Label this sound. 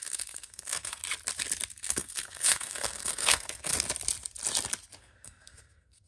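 foil wrapper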